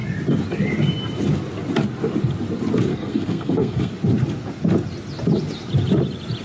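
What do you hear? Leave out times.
Lakeside ambience.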